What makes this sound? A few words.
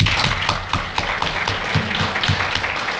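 applause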